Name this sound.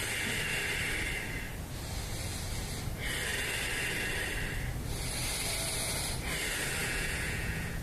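breathing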